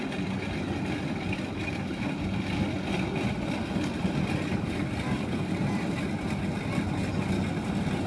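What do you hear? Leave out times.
Kubota DC70 rice combine harvester's diesel engine running steadily under load while cutting.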